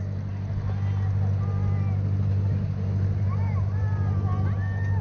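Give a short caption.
Vintage farm tractor engine running at a steady low drone while towing a loaded hay wagon, with children's voices faint behind it.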